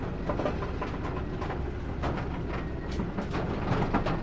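Flatbed tow truck's engine running steadily while a VW Combi van is pulled up its steel loading ramps, with irregular metallic clicks and clanks throughout and one loud clank near the end.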